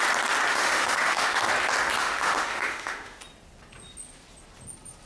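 Audience applauding, dense clapping that dies away about three seconds in.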